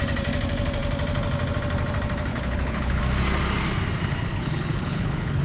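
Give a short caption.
Motorcycle engine idling close by.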